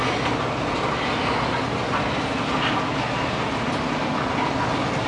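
Groen Vortex 100 electric countertop steamer running in timed cook mode, giving a steady mechanical noise with a low hum and a few faint ticks.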